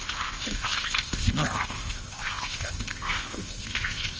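Bare feet wading through shallow floodwater: irregular small splashes and sloshing as each step lifts and drops.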